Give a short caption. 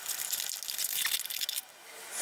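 Scattered light clicks, taps and clatter of objects being handled and set down on a workbench, with faint short rising and falling whistles in between.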